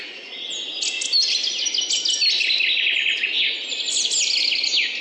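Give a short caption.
Birds singing.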